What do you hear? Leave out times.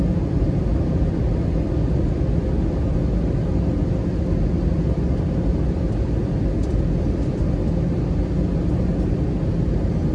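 Jet airliner cabin noise heard from a window seat beside the wing during descent: the steady roar of the turbofan engines and rushing air, with a faint steady hum underneath.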